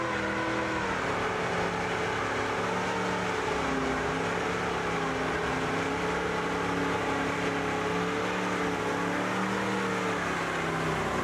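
A classic muscle car's engine held at high revs during a burnout, its rear tyres spinning on the asphalt. The engine note holds steady, wavering slightly, with a brief dip about a second in.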